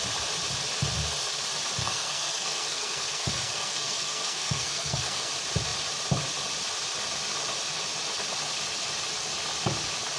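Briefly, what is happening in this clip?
Hot oil sizzling steadily in a wok as food fries.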